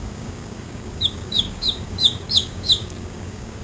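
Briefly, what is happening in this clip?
Baby chick peeping: faint runs of short, high chirps, some dropping slightly in pitch.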